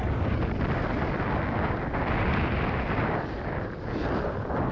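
Wind buffeting the action camera's microphone as a snowboard slides and scrapes over packed, groomed snow at speed.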